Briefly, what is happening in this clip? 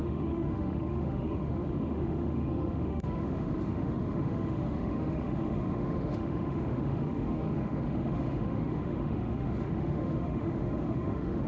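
Steady cabin noise of a Boeing 737-900 airliner in cruise: its CFM56 engines and the airflow make a constant low rushing noise heard from a window seat over the wing, with a thin steady whine running through it.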